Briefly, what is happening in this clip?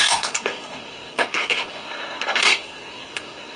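Corded electric screwdriver driving small screws into the metal housing of a fingerprint keypad lock, running in four short spurts.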